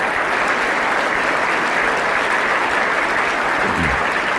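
A large audience applauding: dense, steady clapping throughout.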